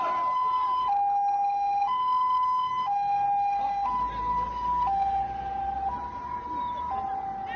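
Two-tone vehicle siren, loud and close, switching steadily between a higher and a lower note, each held about a second, over the voices of a crowd.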